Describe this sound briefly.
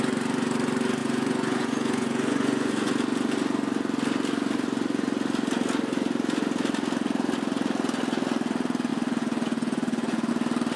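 Murray riding lawn mower's engine running steadily as the mower is driven across the yard.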